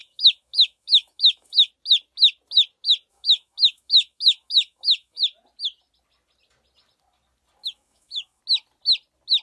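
A baby chicken (chick) peeping: a steady run of short, high cheeps, each falling in pitch, about three a second, stopping for about two seconds past the middle and then starting again.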